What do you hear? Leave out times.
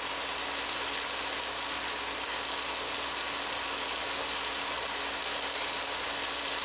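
Thin-sliced beef searing in hot oil in a pot, a steady sizzle with a spatula stirring through it.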